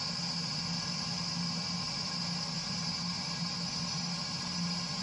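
Burnham Alpine condensing boiler's combustion blower running steadily at lightoff speed, a steady hum with a high hiss, as the Sage controller holds in its drive-lightoff stage before ignition.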